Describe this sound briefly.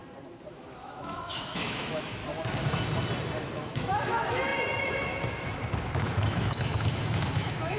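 Basketball being played on a wooden sports-hall court: the ball bouncing, shoes squeaking and players shouting, all echoing in the large hall.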